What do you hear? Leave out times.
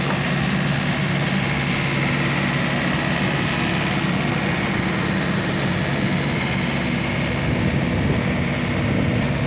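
Yanmar four-cylinder diesel engine of a John Deere 1600 Turbo wide-area mower, running steadily while the mower is driven.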